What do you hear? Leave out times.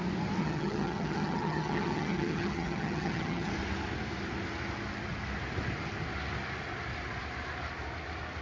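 A pack of Ford Crown Victoria race cars with V8 engines running past at racing speed. The engine sound is loudest early and fades steadily as the cars pull away around the track.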